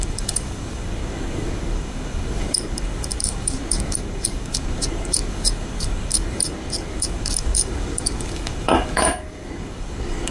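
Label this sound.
adjustable wrench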